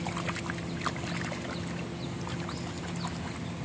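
Water splashing and dripping as a hand swishes a muddy fiddler crab in shallow ditch water to rinse it, with many small plinks of droplets.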